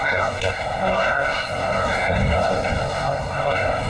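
Many distant voices calling and shouting across an open football ground, overlapping without clear words, with a low rumble underneath.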